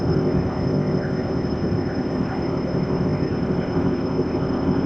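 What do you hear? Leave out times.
Jerusalem Light Rail tram running, heard from aboard: a steady rumble of wheels on the track, with a motor whine rising slowly in pitch as it picks up speed.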